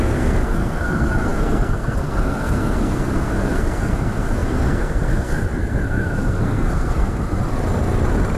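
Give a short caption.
Motorcycle engine running under way, heard from the saddle under heavy wind rumble on the microphone.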